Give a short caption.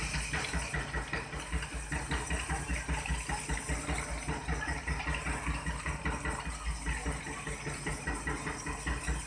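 Mass school dumbbell drill: many children striking hand dumbbells together in time over a steady drum beat, a loud rhythmic clatter that starts suddenly.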